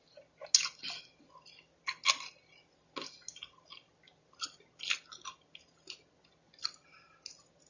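Close-up chewing of a taco cup snack: irregular wet mouth smacks and crunches, several a second at times.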